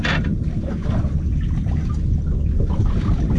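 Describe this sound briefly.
Wind rumbling on the microphone over water lapping at a small boat's hull, with a few sharp clicks.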